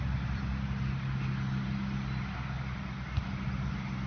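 Low, steady hum of an engine running, with one faint knock about three and a half seconds in.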